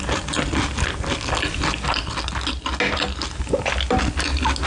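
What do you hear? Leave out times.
Close-miked crunching and chewing of a crispy deep-fried Monte Cristo sandwich: a dense run of irregular crackles and mouth sounds.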